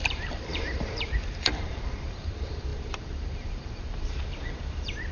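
Birds chirping over and over in short, high calls, with one sharp click about one and a half seconds in that stands out as the loudest sound.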